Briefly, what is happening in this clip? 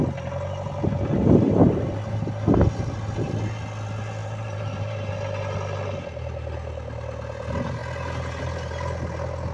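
JCB backhoe loader's diesel engine running as the machine works soil with its front loader bucket.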